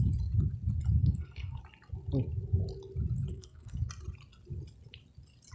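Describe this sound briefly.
Wind buffeting the microphone in irregular low gusts, with scattered small ticks of light rain.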